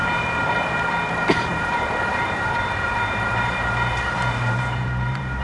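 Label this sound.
crossing bell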